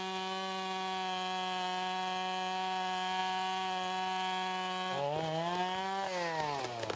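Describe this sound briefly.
Two-stroke chainsaw running at a low, uneven speed.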